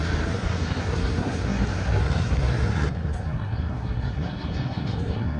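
Steady low rumble of street traffic, with faint short high-pitched calls in the second half.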